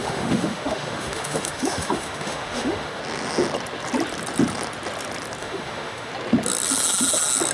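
Small waves lapping against the side of a boat: irregular soft slaps and splashes, with a brief hiss about six and a half seconds in.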